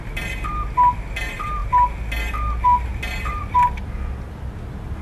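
Swiss Koo cuckoo clock calling four times. Each call is a higher note followed by a lower one, and a short hiss comes just before each.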